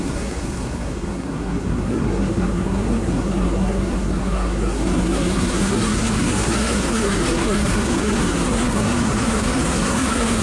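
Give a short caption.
Diesel locomotive engine running as the locomotive pulls in alongside the platform.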